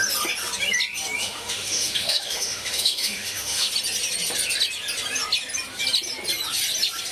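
Many small caged songbirds chirping and twittering at once: a dense, continuous chatter of short high calls.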